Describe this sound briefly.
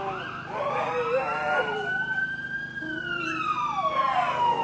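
Emergency vehicle siren going by.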